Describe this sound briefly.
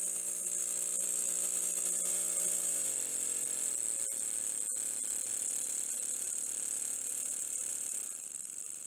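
Miniature brass three-cylinder single-acting steam engine running fast on compressed air: a loud hiss of air over a steady, high buzzing whir from the engine.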